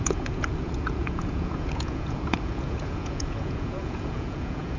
Rixensart, Belgique - Lapping on the lake
Small lapping on the surface of the Genval lake.